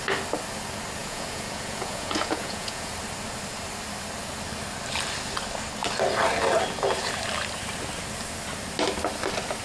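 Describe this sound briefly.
Cooking at an aluminium stockpot of boiling broth: scattered sharp clicks and knocks and a few short splashing clusters as seafood and herbs go into the pot, over a low steady hiss.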